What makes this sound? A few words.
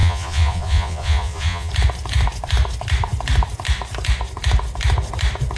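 air pump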